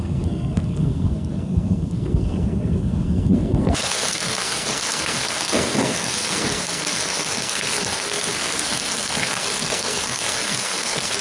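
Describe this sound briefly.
Stream water heard through a camera held underwater.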